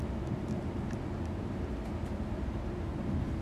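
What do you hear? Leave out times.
Cabin noise inside a moving ICE high-speed train: a steady low rumble.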